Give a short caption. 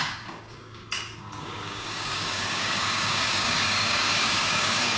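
A few sharp clicks.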